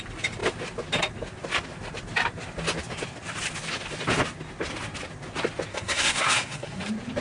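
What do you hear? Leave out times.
Scattered clicks, knocks and rustling of household items being handled during tidying: clothes rustling and objects and plastic storage boxes being set down.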